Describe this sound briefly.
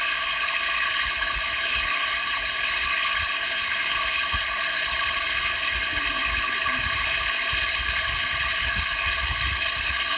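Steady electrical hum of several tones from a New York City subway train standing in the tunnel, with low, uneven wind buffeting on the microphone.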